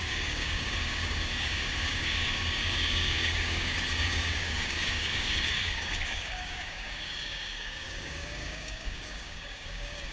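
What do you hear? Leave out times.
Go-kart heard from onboard at racing speed. Its pitch rises and falls as it accelerates and slows through the corners, over a heavy low rumble.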